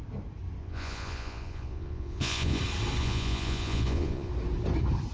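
Tobu 9000 series commuter train heard from on board: a loud hiss of compressed air, lasting nearly two seconds, about two and a half seconds in, over the steady low rumble of the car. There are low thumps near the start and near the end.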